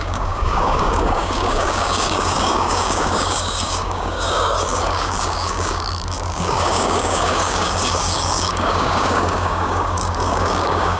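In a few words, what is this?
wind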